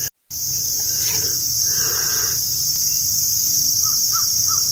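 A steady, high-pitched chorus of insects such as crickets. Near the end a bird calls four times in quick succession.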